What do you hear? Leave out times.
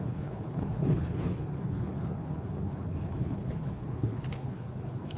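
Car driving, heard from inside the cabin: steady engine and road rumble.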